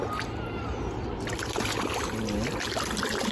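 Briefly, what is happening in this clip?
A hooked fish splashing at the water's surface as it is reeled in toward the bank.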